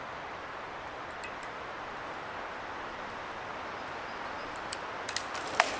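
Dead softwood cracking and snapping in a quick irregular run of sharp clicks from about four and a half seconds in, as a thin dead trunk is gripped and pulled over. Under it runs a steady woodland hiss.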